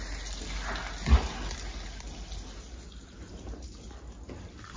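A foaling mare's waters breaking: amniotic fluid running and dripping into straw bedding, with one soft thump about a second in.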